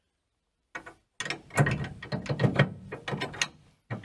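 Steel ball mount shank being pushed into a trailer hitch receiver. There is a small click about a second in, then about two seconds of metal-on-metal scraping and clanking as it slides home.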